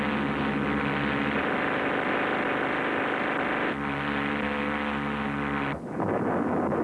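Steady drone of a C-130 Hercules gunship's turboprop engines in flight. About six seconds in it gives way to a dense crackle of explosions.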